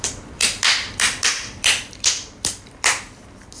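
Wet mouth smacks and clicks from chewing pizza, about a dozen short, sharp ones at an irregular pace of two to three a second.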